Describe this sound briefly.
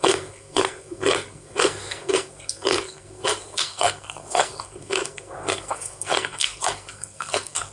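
A person biting and chewing crunchy raw vegetables close to the microphone.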